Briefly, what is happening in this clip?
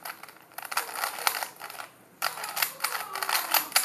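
Plastic layers of a GJ DIY Type-A 3x3x3 speed cube clicking and clacking as they are turned quickly by hand.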